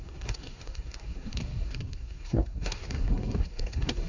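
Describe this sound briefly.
Mountain bike descending a dirt forest trail: wind rumbling over the microphone, tyres on dirt and the bike's frame and parts rattling over bumps and roots in many quick knocks and clicks.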